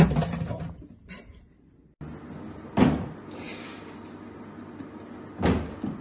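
A sudden loud bang that dies away over about a second. A few seconds later come two separate sharp knocks, like hits on a hollow household surface, over a steady background hiss.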